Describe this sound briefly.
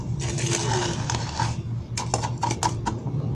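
A spoon stirring and scraping coffee grounds in a plastic jar.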